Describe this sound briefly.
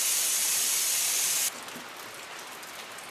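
Steady rain hiss.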